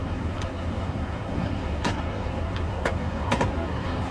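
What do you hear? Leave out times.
Scattered sharp clicks and knocks over a steady low hum: a crewman closing and latching the engine cowling panels of a parked Sikorsky S-76 helicopter.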